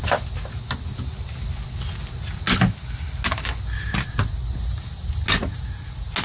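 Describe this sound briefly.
Insects trilling steadily at a high pitch in the background.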